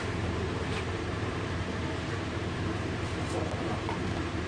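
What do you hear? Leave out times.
Steady low mechanical hum with no clear source.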